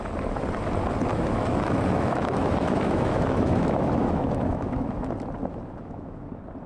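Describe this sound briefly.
Rolls-Royce Cullinan driving past on a loose gravel track.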